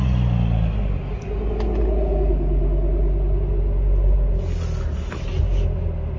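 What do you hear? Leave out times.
Car engines running. One engine shifts in pitch as the cars move slowly around a parking lot.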